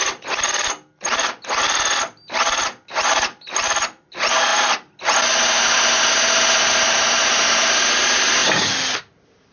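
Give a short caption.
Cordless drill driving a hole saw through a cedar board. The trigger is pulsed in about ten short bursts.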